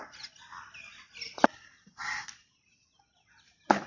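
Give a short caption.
A series of irregular sharp knocks and cracks of cricket bats striking leather balls in practice nets.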